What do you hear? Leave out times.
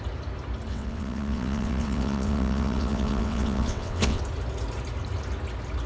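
Water rushing through a sump pump's discharge line.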